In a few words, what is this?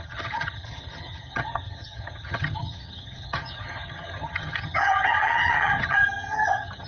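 rooster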